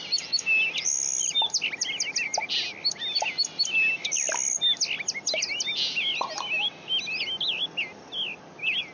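Songbirds singing: a busy run of quick chirps and whistles, with several birds calling over each other.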